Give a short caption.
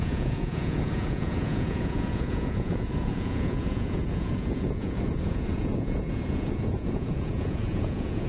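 Motorcycle engine running under way.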